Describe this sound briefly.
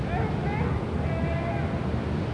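Loud, steady rush of rough, churning water and wind on the microphone as a center-console boat pounds through choppy waves.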